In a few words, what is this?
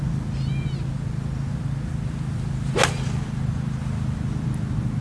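golf club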